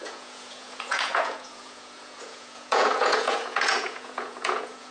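Hard plastic filter baskets being set into the plastic canister of a Tetra EX 800 Plus external aquarium filter, clattering and knocking in short bursts: once about a second in, then several in quick succession from about three to five seconds in.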